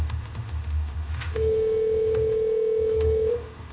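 Telephone ringback tone over a speakerphone: one steady two-second ring tone starting about one and a half seconds in, the sign of an outgoing call ringing at the far end. A low rumble and small clicks sit underneath.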